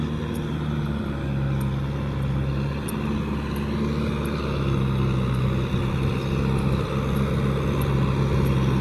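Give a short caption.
Kubota M6040SU tractor's diesel engine running steadily under load as it pulls a rotary tiller through paddy mud.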